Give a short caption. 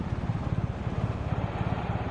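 Vehicle engines running at low speed in slow street traffic, a steady low throb with general street noise.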